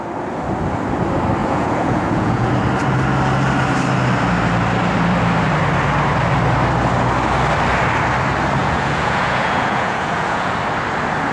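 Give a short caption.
Road traffic.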